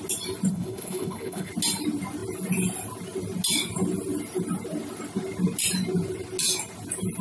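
A perforated steel skimmer clinks against a metal kadai about five times at irregular intervals while turning gulab jamun. Under it, the frying oil bubbles gently on a low flame.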